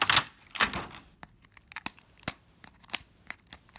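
Plastic wrapping on a cardboard toy tube crinkling as it is handled, a run of scattered crackles.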